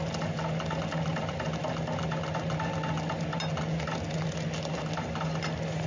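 Thick tomato-onion masala sputtering in a stainless steel kadhai over raised heat as a wooden spatula stirs and scrapes it, many small ticks and pops over a steady low hum. The masala is being cooked down until the oil separates.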